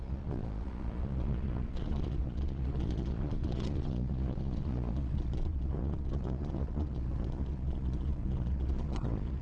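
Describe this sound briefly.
Wind buffeting the microphone of a camera moving along a road, a steady low rumble, with several short sharp clicks or rattles scattered through it.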